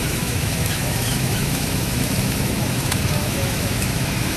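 Raw chicken pieces sizzling steadily on a hot, oiled flat-top griddle.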